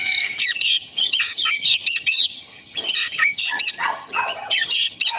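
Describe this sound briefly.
Asian pied starling (jalak suren) singing almost without a break: a fast, varied stream of high chirps and whistles.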